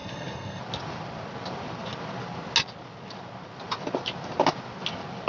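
A few short clicks and taps of a metal spoon and glass jar against tableware: one sharp click about two and a half seconds in, then a cluster of lighter clicks a second later, over a faint low hum.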